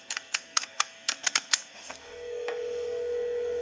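Western Electric Trimline touch-tone keypad being dialed: a quick run of about eight short beeps. About two seconds in, a steady ringback tone comes through the amplified pickup for about two seconds, the sign that the call has gone through and is ringing at the far end.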